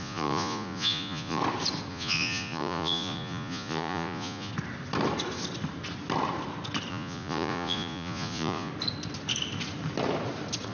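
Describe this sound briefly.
Tennis ball bouncing and being struck by rackets in a long baseline rally, each hit and bounce a sharp knock echoing around an indoor arena.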